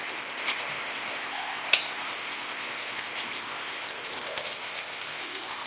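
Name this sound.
frying food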